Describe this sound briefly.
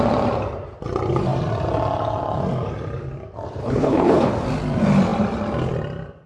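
Big cat roaring: a series of long, loud roars, one after another.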